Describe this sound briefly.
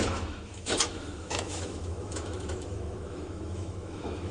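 A vintage elevator setting off downward: a loud clunk as it starts.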